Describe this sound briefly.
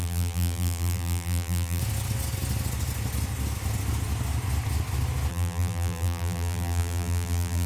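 Corvette Z06's 7.0-litre LS7 V8, fitted with a Late Model Racecraft 'Slayer' cam package and stock mufflers, idling steadily. The low exhaust note pulses unevenly.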